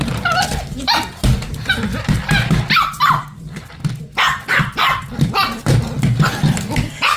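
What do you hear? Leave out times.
Small dog barking and yapping in quick, irregular bursts while lunging at a cordless stick vacuum head, with scattered clicks and knocks between the barks.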